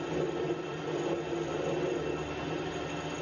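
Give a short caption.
Metal lathe running while a tool turns a steel shaft: a steady drone of motor and gearing with a constant high whine.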